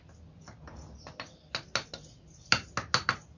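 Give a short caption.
Bricks being set and tapped into place on a brick wall: about a dozen sharp knocks and clinks at irregular intervals.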